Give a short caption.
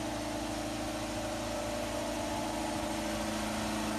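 Campbell Hausfeld 60-gallon vertical air compressor running, its electric motor driving the pump with a steady hum.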